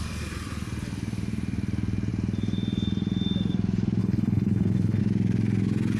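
Motor vehicle engine running with a steady, rapid pulsing note, getting steadily louder.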